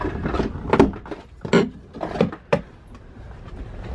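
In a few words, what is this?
electrical fitting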